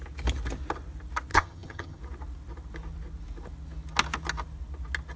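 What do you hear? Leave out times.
Scattered small plastic clicks and taps as a pick and fingers work the release tab of a wiring-harness connector on the back of a car radio unit, with a low steady hum underneath.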